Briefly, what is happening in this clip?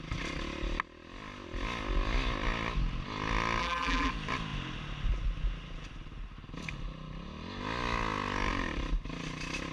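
Honda dirt bike engine revving hard, rising and falling in pitch again and again as the rider works the throttle and gears, with rattling from the bike over rough trail. Heard from the rider's helmet.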